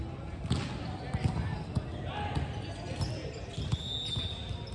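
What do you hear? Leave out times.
Indoor volleyball play echoing in a large hall: the ball being struck and bouncing, with repeated sharp smacks and thuds, short high squeaks of shoes on the hardwood court, and players' voices calling out.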